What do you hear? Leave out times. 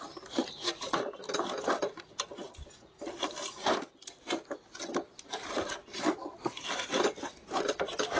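Hands rubbing a wet paste of salt, turmeric and lemon juice into a whole fish on a steel plate: an irregular run of squelching and rubbing, with light knocks of fish and fingers against the metal plate.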